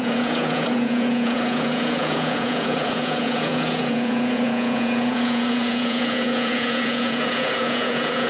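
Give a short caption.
Wood lathe running with a steady hum while a hand-held turning chisel cuts a spinning wooden spindle, giving a steady hiss of cutting that eases off briefly a few times as the tool is moved.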